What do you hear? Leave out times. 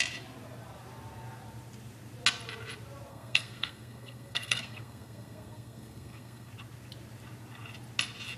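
Two kittens tussling in a wooden shelf cubby: irregular sharp clicks and knocks of paws and claws against the wood, over a steady low hum.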